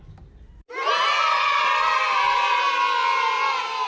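A group of children cheering together, one long held shout of many voices that starts abruptly about a second in and stays steady.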